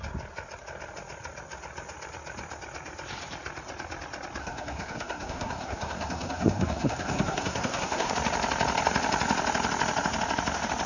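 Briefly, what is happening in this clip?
Live steam model locomotive running past on the track, chuffing and hissing.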